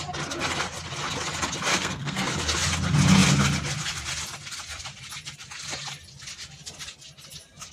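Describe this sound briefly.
Thin plastic sheet crinkling and rustling as it is wrapped around a rolled sandwich and pressed tight by hand.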